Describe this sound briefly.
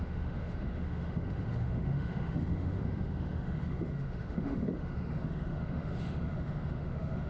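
Running noise from inside a limited express train at speed: a steady rumble of wheels on the rails, with a few faint clicks.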